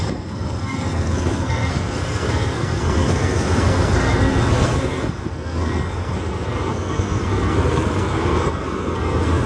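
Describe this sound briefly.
Amtrak California bilevel passenger cars rolling past on the track, their wheels and trucks making a steady heavy rumble.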